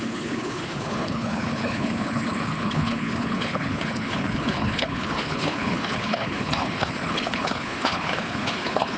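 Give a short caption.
A city bus drives past.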